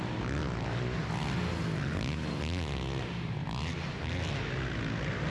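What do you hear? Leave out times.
Pit bike engines revving up and down, their pitch rising and falling constantly as the bikes ride the track.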